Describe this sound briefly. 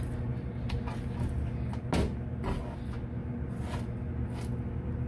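Scattered knocks and clicks of a knife and fish being handled on a cutting board during filleting, over a steady low hum.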